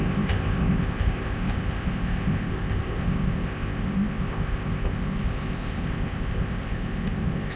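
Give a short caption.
Steady machine-like background hum with a few steady tones in it, such as a fan or electrical hum picked up by the microphone.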